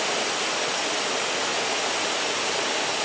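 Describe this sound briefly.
Steady rushing of a small waterfall pouring into a river pool, an even, unbroken sound.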